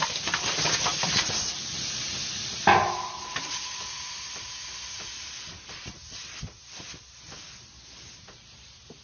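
Compressed air hissing out of a Hummer H2's rear air spring as its line is released, the airbag deflating. The hiss is loud at first, swells with a brief whistle about two and a half seconds in, then fades steadily as the bag empties.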